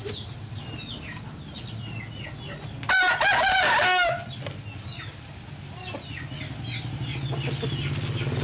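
A rooster crows once, starting about two and a half seconds in, a loud call lasting a little over a second. Short high chirping calls repeat throughout, and a low steady hum grows louder near the end.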